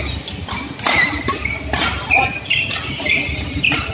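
Badminton rackets striking the shuttlecock in a doubles rally, several sharp hits about a second apart, with short squeaks of shoes on the court mat.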